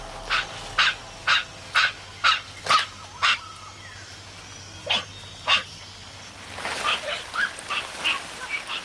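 Crested black macaques giving a run of short, sharp bark calls, about two a second, then two more after a pause, and a faster chatter of calls near the end. These are the troop's calls at a python that is retreating.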